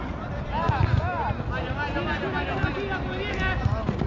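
Footballers' voices shouting and calling across the pitch, fainter than close speech, with a couple of sharp knocks about a second in.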